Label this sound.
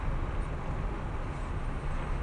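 car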